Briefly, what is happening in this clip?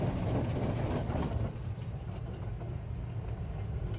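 A passenger train approaching with a low rumble.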